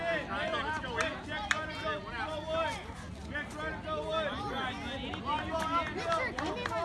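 Several voices talking and calling out at once, indistinct chatter with no clear words, and a single sharp click about one and a half seconds in.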